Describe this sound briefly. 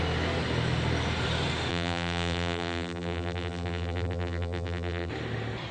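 Steady low hum of a vehicle engine out on the street, fading gradually as it moves away.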